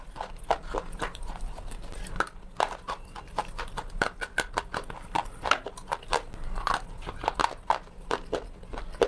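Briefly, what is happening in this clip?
Slate pencil being bitten and chewed close to the microphone.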